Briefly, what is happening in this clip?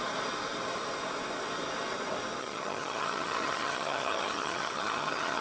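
Handheld gas torch burning with a steady hiss, heating a rear oil gallery plug in a small-block Chevy engine block to expand the metal around it and loosen it.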